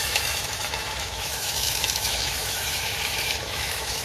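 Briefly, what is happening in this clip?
Wooden spatula stirring and folding cooked rice into chicken biryani masala in a steel pot, in repeated scraping, rustling strokes over a steady low hum.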